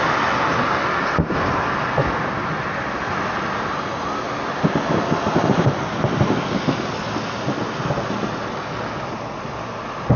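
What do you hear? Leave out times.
Aerial firework shells bursting: a string of sharp bangs at irregular intervals.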